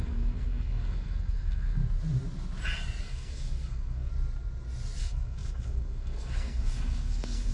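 Low, steady rumble of a Chevrolet Spark GT running and rolling slowly, heard from inside the car's cabin.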